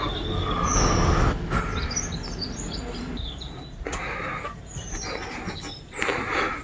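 Small birds chirping on and off, with a low rumbling noise on the microphone in the first second and a half.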